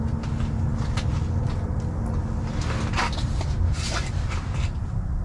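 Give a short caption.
Rustling and handling noises as an angler in a cloth ice-fishing shelter unhooks a bluegill and shifts on his seat, over a steady low rumble.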